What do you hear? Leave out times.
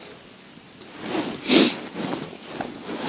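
Close rustling and handling noises: a padded jacket and a small plastic box being moved about in the hands.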